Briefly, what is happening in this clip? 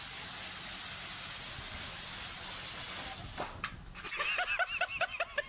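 Pressure washer spraying water.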